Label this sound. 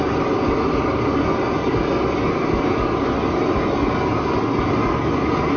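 gas burner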